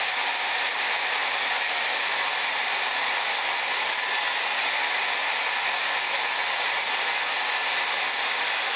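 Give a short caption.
A click.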